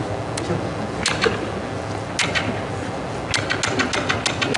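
A quiet pause broken by faint, sharp clicks: three spaced out, then a quick run of about seven in the last second and a half.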